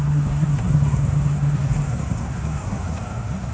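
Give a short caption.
Low, steady engine hum of a passing vehicle.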